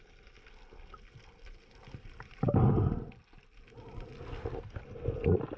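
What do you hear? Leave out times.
Underwater sound of water moving around the camera.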